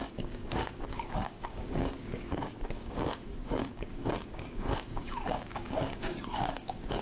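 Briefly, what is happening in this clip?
Close-miked crunching and chewing of crushed matcha ice: a dense, unbroken run of crisp cracks as the ice grains break between the teeth.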